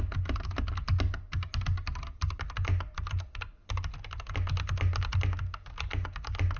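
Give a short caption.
Typing on Royal Kludge RK100 mechanical keyboards, standard and RGB versions, with Gateron switches and PBT keycaps: a fast, steady run of key clacks with a few brief pauses. This is a typing sound test.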